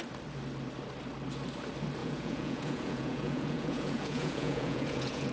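A boat's engine idling with a steady low hum, under an even wash of wind and water noise.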